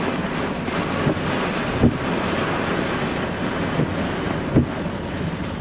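Loud, steady rush of storm wind and heavy rain battering a moving car, near a rain-wrapped tornado. A couple of dull thumps stand out, about two and four and a half seconds in.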